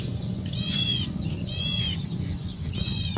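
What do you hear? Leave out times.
Dove nestling squeaking.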